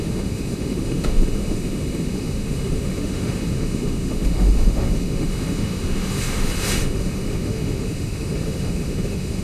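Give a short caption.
Water poured from a plastic bottle into a metal Sierra cup, with light clinks and bottle handling.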